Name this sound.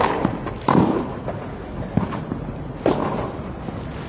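tennis ball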